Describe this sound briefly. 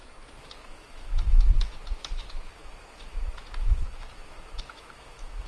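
Typing on a computer keyboard: irregular key clicks.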